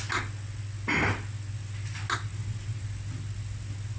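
Geiger counter giving sparse single background clicks, about two seconds apart, over a steady low hum. The glowing X-ray tube at 6 kV is not raising the count. A short, louder noise comes a little over half a second in.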